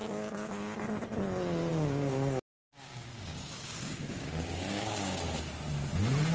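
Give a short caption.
Rally car engines revving hard as the cars splash through a shallow ford, the pitch climbing and dropping again and again through gear changes and lifts off the throttle, with sweeping passes.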